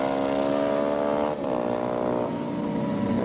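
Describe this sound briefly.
Several vintage motorcycle engines running as the bikes ride past one after another, their pitch rising and falling as the riders open and close the throttle.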